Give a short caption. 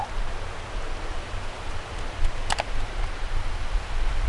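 Wind rumbling on an action camera's microphone over an even hiss.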